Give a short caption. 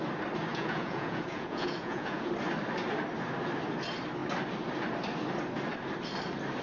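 Belt-driven mill machinery and overhead line shafting running, a steady clattering rumble.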